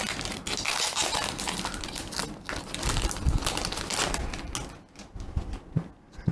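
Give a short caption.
Foil wrapper of a Yu-Gi-Oh! booster pack crinkling and tearing as it is ripped open by hand.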